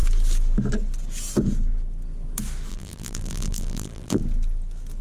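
Styrofoam packaging block being handled and its tape slit with a small knife: low rubbing and bumping noise on the table with a few sharp clicks, the sharpest about two and a half seconds in.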